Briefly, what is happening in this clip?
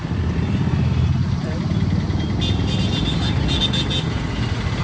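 Roadside traffic.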